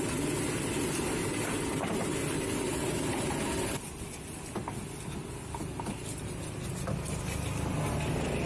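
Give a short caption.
Steady hum of a running engine over background noise.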